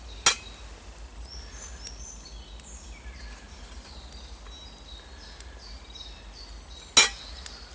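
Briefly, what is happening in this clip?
Water poured from a canteen into a stainless steel pot.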